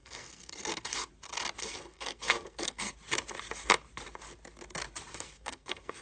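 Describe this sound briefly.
Handheld scissors cutting through a sheet of paper.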